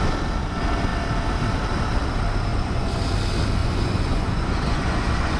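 Royal Enfield Continental GT 650's parallel-twin engine running steadily at cruising speed, under wind and road noise.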